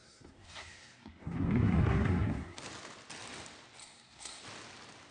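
Clear plastic bag crinkling and crackling as it is pulled off a racing seat, with many short crackles. About one and a half seconds in, a dull, low rush of handling noise lasts about a second and is the loudest sound.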